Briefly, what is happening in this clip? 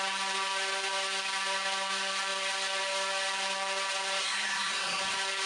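T-Motor U13 100kV brushless motor spinning a 29-inch three-blade carbon-fibre propeller at full throttle on a test stand: a steady, loud hum with an even rush of air over it, holding constant pitch.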